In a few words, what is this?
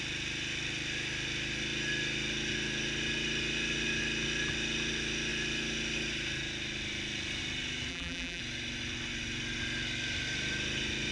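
ATV engine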